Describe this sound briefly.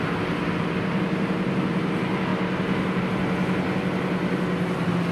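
Diesel locomotive engine working steadily as the train gets under way, heard from a carriage window just behind it over a constant rushing noise.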